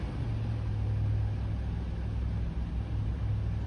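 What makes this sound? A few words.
car engine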